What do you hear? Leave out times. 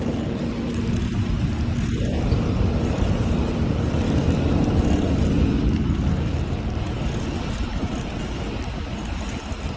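Wind buffeting the microphone of a moving bicycle: a loud, low rumble that swells and eases as the rider goes.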